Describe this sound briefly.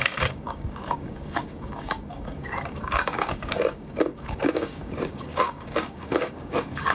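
Hard clear ice being bitten and crunched.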